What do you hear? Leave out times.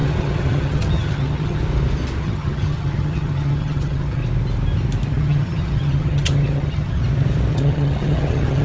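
Steady outdoor background noise.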